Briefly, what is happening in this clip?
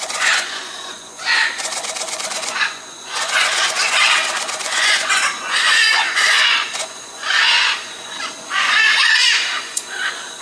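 A flock of macaws (scarlet, red-and-green and blue-and-yellow) calling, with many overlapping squawks coming in irregular bursts.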